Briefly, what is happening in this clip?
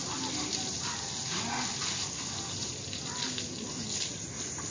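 Water from a garden hose spraying steadily onto an elephant's hide, a constant hiss and splash, with faint voices talking in the background.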